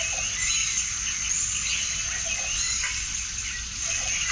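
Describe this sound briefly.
Evening garden ambience: a steady high-pitched insect trill with many scattered short chirps and calls, over water trickling down a wall fountain.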